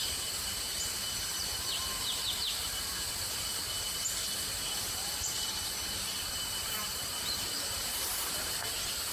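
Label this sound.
insect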